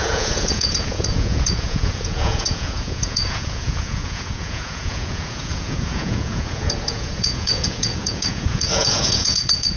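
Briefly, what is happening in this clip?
Wind buffeting the microphone as a steady low rumble, broken several times by bursts of small metallic clicks and clinks.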